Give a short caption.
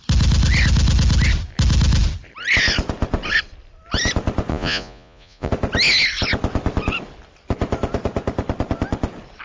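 Recorded raccoon growling and chittering played back very loud.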